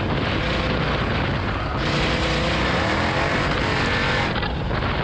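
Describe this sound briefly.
Ford Outlaw figure-8 race car's engine at racing speed, heard from inside the cockpit. It runs hard, its pitch rising and falling again and again as the car speeds up and lifts off.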